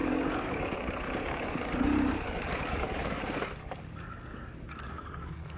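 Motorcycle engine running under way with rushing wind noise, the engine note briefly stronger near the start and again about one and a half seconds in. About three and a half seconds in, the engine and rush fall away to a quieter low drone.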